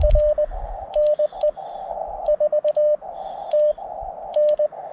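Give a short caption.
Morse code (CW) from a portable 10-watt ham radio: a single steady tone keyed rapidly in dots and dashes over narrow-filtered receiver hiss, with small clicks throughout and a couple of low thumps.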